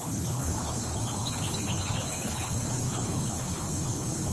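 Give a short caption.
Outdoor ambience with wind rumbling on the microphone in gusts, a constant high-pitched hiss, and a steady scatter of short, high chirps.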